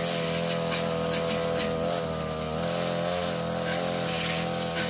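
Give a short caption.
42cc two-stroke brush cutter running steadily at high speed, its metal blade cutting through thick grass and undergrowth. The engine note sags briefly a couple of times as the blade takes the load.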